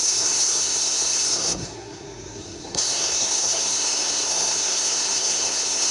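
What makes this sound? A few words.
power tool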